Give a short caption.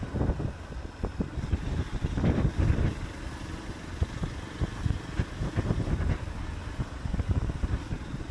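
Motorcycle engine running at low road speed, with wind buffeting the microphone in uneven gusts.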